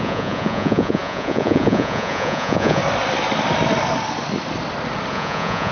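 Cars driving past one after another on a wet road: tyre hiss and engine noise, with wind on the microphone and a few short knocks about a second and two and a half seconds in.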